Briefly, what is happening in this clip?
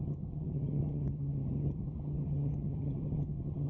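Wind rushing over the microphone with the low, steady rumble of a Honda VFR1200F motorcycle cruising at road speed.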